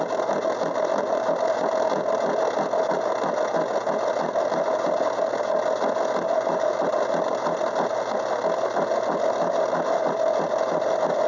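Craftsman 6-inch metal lathe running steadily, its spinning gear cutter taking a pass through a steel gear blank to cut the space between two teeth. One strong steady tone sits over a fast, even flutter.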